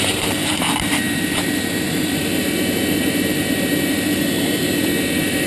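A steady low hum with a constant faint tone, and one short knock about half a second in.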